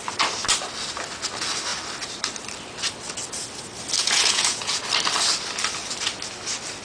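Sheets of paper and carbon paper rustling and sliding as they are handled and smoothed flat, with a louder stretch of rustling about three and a half to five seconds in.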